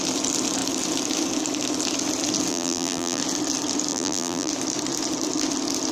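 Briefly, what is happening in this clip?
Chicken wings frying in hot oil in a frying pan: a steady sizzle thick with small pops and crackles.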